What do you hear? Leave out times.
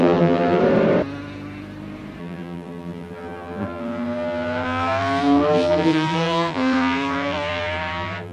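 Grand Prix racing motorcycles at full throttle.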